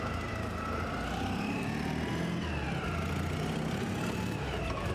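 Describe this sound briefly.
Soviet M-72 motorcycle's flat-twin engine running as the sidecar outfit is ridden along at low speed.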